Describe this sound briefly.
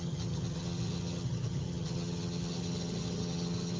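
Exhaust note of a 2017 Triumph Street Triple 765R's inline three-cylinder engine through an SC Project SC1-R titanium exhaust, with no wind noise, cruising under steady light throttle.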